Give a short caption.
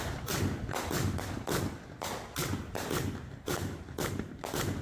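Raccoon Nishiki Mine 500-gram firework cake firing a rapid string of shots.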